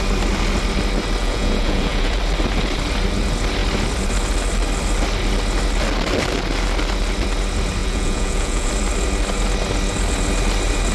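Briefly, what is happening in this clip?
Tour helicopter in flight, heard from inside the open, doors-off cabin: a loud, steady mix of rotor and engine noise with rushing air.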